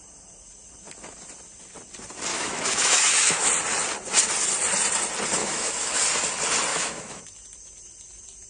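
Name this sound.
ground spinner firework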